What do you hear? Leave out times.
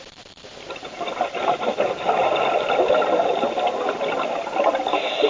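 Scuba diver exhaling through a regulator underwater.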